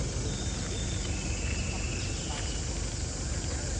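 Steady outdoor background noise with a few faint, high, drawn-out chirps.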